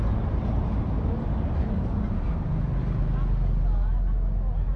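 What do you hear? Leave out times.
A motor vehicle engine running close by, its low hum shifting in pitch a few times, over general road-traffic noise.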